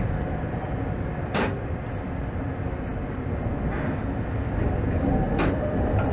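Tokyo Toden Arakawa Line streetcar running along its track, heard from inside the car: a steady rumble with two sharp clacks as the wheels pass over rail joints. A thin whine rises slowly in pitch in the last couple of seconds.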